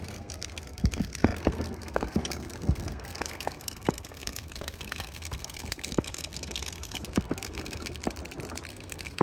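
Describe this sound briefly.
Dry grass fire burning, with irregular sharp crackles and pops over a steady rushing noise.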